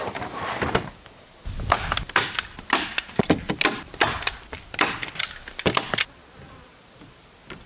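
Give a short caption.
A roll of black roofing membrane rustling and crinkling as it is unrolled and handled.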